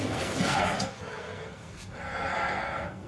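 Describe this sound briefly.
A person breathing heavily.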